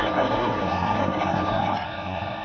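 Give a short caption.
Farmtrac tractor engine running under load, pulling a disc harrow through ploughed soil.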